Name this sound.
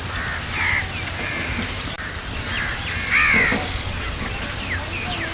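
crow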